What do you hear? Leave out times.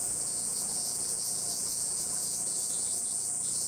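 Cicadas calling in the overhanging trees: a steady, high-pitched drone.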